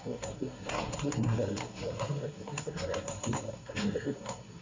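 Rapid, irregular clicking at a computer, typing-like taps a few per second, with a dull low thump about a second in.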